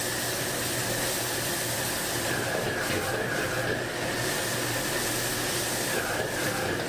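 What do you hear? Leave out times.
Commercial gas wok burner running at high flame with a steady roar, a constant high whine running through it. Pork sizzles and is stirred with a ladle in a wok over the burner.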